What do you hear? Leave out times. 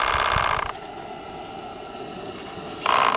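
Q series V-twin model steam engine running under steam with a steady hiss.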